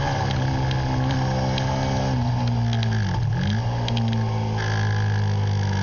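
Stock Aprilia Tuono V4 motorcycle's V4 engine running hard on track, heard from onboard. The engine note holds steady, then drops sharply and picks back up about three seconds in.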